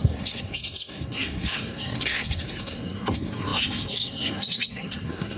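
Many caged budgerigars and finches chirping and chattering together, with short high calls overlapping throughout.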